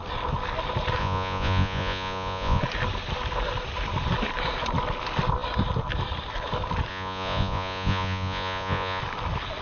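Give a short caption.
Mountain bike riding up a rocky dirt trail, heard from a camera on the bike.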